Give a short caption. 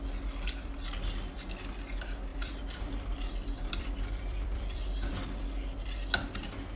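A metal spoon stirring cooked azuki beans and sugar in a stainless steel pot, scraping and clinking against the pot: sugar is being worked into the beans to make sweet red bean paste.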